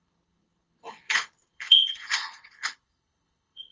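Handling noise in several short rustling, clattering bursts, with a brief high beep about two seconds in and another near the end.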